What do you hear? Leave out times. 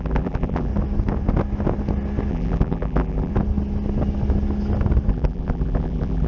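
Mercury two-stroke outboard motor running steadily while the boat is underway, with wind buffeting the microphone.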